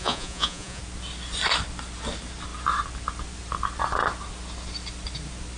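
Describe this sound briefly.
Heavy glossy pages of a large hardcover book being handled: a few soft ticks and creaks of the paper.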